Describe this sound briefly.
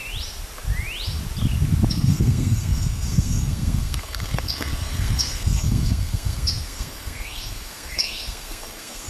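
Songbirds calling over and over outdoors.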